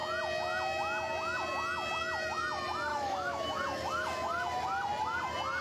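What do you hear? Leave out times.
Several fire truck sirens sounding at once.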